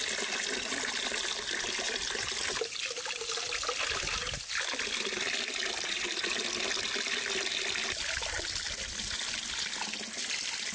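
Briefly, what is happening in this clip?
Running water splashing and trickling steadily.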